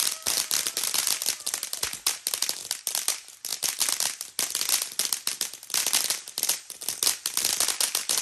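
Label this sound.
firework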